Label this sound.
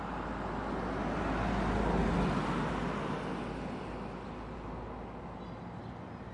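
car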